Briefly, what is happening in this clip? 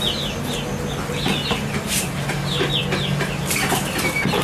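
Farm poultry calling, with many short high peeps and clucks and wings flapping, mixed with scattered sharp clicks and clatters. A steady low hum runs underneath.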